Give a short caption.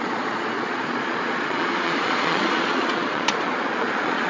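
Road traffic passing through a busy intersection: a steady wash of car and SUV engine and tyre noise that swells and fades as vehicles go by.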